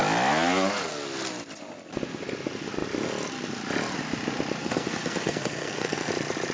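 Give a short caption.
Trials motorcycle engines picking their way through a rocky section.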